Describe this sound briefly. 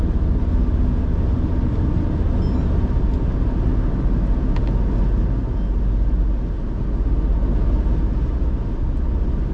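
Steady road noise of a car being driven: a continuous low rumble of engine and tyres.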